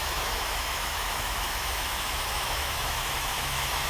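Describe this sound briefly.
Gravity-feed paint spray gun hissing steadily as it sprays paint.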